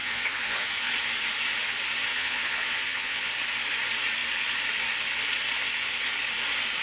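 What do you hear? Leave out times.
Teriyaki-marinated chicken breasts sizzling on a hot cast-iron grill pan: a loud, steady frying hiss.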